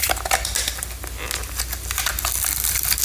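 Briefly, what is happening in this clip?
Soft, stretchy foam slime being pulled and torn apart by hand, with crackly tearing and crinkling, and sharp clicks from plastic toy containers being handled and opened. A steady low hum runs underneath.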